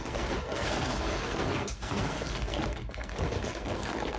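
Plastic seafood-boil bag crinkling and rustling in an irregular run of crackles as it is handled and opened.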